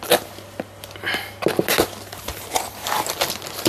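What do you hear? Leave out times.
Hands opening a paper-wrapped parcel: scattered rustling, crinkling and tearing of the paper packaging.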